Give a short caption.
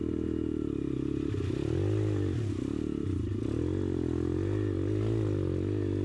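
Engine of a 140 cc YX off-road motorcycle running under way, its revs rising and falling over and over as the throttle is worked.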